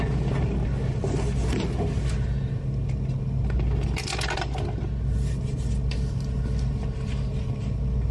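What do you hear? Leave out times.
A steady low mechanical hum, with a few short clicks and scrapes of things being handled.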